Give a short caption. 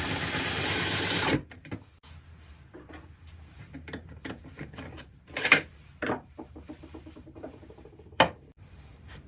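A drill driver spins a coarse 60-grit whetstone.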